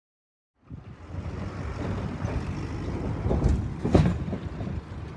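After a second of silence, outdoor noise begins: a low rumble of passing road traffic and wind on the microphone, with a louder swell and a short sharp peak about three and a half seconds in.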